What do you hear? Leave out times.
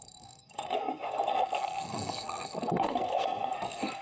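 Water lapping and slapping against a kayak's hull.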